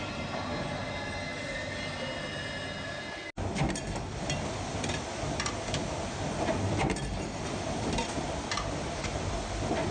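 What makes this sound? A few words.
stamping press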